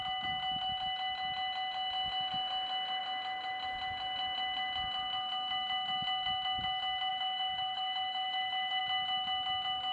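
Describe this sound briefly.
Level crossing warning bells ringing steadily, signalling that a train is approaching and the barriers are about to close.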